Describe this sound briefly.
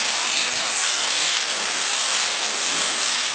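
Jacquard machine and rapier loom weaving at speed: a steady, dense, rapid mechanical clatter with a hissy edge, unbroken throughout.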